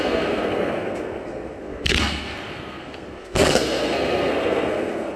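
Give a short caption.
Freedom Rider 500 g consumer fireworks cake firing its shots one after another.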